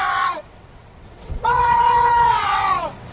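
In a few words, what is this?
human voice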